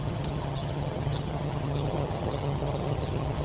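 Small toothpick FPV quadcopter flying overhead, its propellers giving a steady low whir, with a short bird chirp repeating about every half second.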